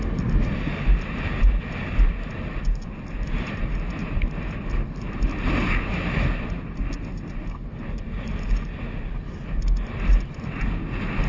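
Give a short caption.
Wind buffeting the microphone of an action camera worn by a horse rider, a steady rumbling rush, with irregular low thuds from the horse's movement underneath.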